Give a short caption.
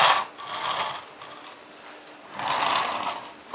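Small plastic toy car rolled back and forth by hand across a wooden floor, its hot-glue-coated wheels winding a rubber band onto the back axle.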